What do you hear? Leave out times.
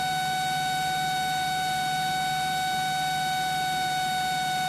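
Steady in-flight cabin noise of a float-equipped Cessna 172: the engine and propeller drone under a constant high-pitched whine that holds one pitch throughout.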